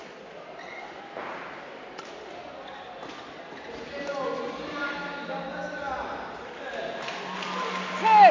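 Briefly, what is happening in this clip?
Badminton play in a sports hall.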